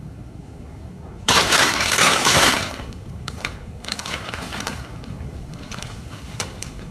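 Thin plastic bag crinkling loudly for about a second and a half as a cat pounces on it, then softer, scattered crinkles as the cat paws and tugs at it.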